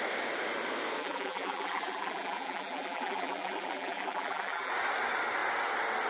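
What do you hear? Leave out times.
Steady rushing of a waterfall, an even, unbroken hiss of falling water.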